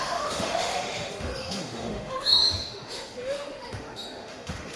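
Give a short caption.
Basketball dribbled and bouncing on a hardwood gym floor during play, the thuds echoing around a large gymnasium, with players' and spectators' voices calling.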